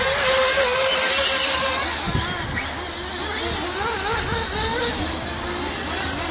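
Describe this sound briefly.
Radio-controlled off-road cars running on a dirt track, their small motors whining and repeatedly rising and falling in pitch as they speed up and slow down.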